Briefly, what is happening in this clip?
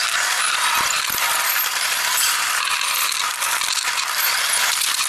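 Sound from an Enoshima Electric Railway train ride played back at twenty times speed, squeezed into a high-pitched, rapid clicking and hissing chatter.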